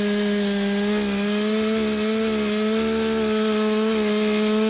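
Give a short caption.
Husqvarna 365 X-Torq two-stroke chainsaw held at full throttle, ripping lengthwise along a pine log in a freehand milling cut. It runs steadily, its pitch sagging briefly now and then as the chain loads up in the wood.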